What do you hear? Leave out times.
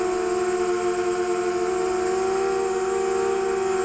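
ZMR250 quadcopter's brushless motors and propellers whining steadily in flight, heard from the onboard camera.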